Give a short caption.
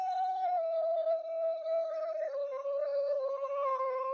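Wolfdog howling.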